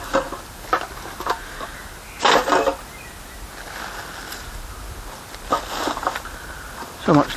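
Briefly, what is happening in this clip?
Irregular crackling, rustling and clicking of litter and dry leaves being handled and sorted by hand.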